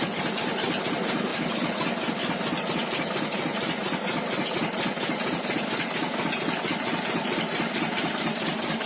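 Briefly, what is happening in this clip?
A single-cylinder stationary engine running steadily with a rapid, even beat, driving a rice huller by belt.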